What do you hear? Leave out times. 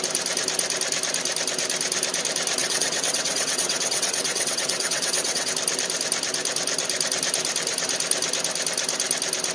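Feiyue nine-needle commercial embroidery machine running, its needle bar stitching in a fast, steady rhythm that goes on without a break.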